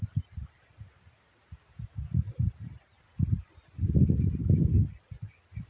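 A steady high-pitched insect drone, broken by irregular low rumbles and thumps on the microphone that are loudest just after the start and again about three and a half to four and a half seconds in.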